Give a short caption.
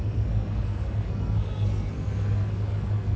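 Steady low rumble of wind and fast-flowing floodwater.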